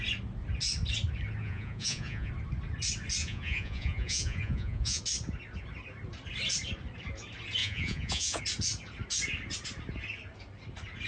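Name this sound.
bird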